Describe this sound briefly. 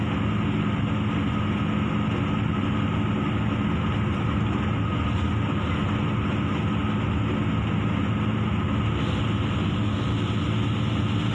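Intercity bus running at highway speed, heard from the driver's cab: a steady low engine drone with road and tyre noise.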